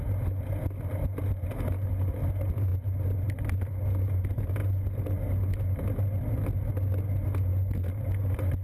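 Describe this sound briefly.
Steady low rumble of a bicycle ride, picked up by a GoPro Hero 2 mounted on the seat post: the tyres and frame vibrating over a concrete sidewalk, with wind on the camera and scattered faint ticks.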